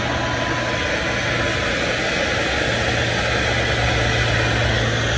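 Handheld hair dryer running steadily, blowing air onto a dog's wet coat: a constant rush of air over a low motor hum.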